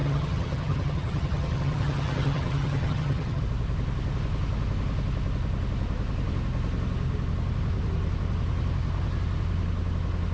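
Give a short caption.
Tour boat's engine running steadily, a deep even drone heard from on board.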